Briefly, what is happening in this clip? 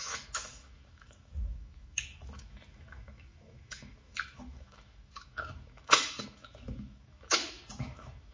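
A person biting and chewing mango pieces close to the microphone.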